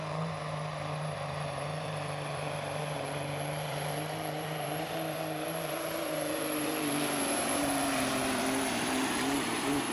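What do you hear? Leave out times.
Semi truck's Caterpillar diesel engine at full load pulling a weight-transfer sled.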